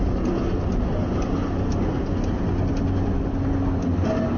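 Heavy diesel construction machinery running steadily, a low engine drone with a faint regular ticking about twice a second.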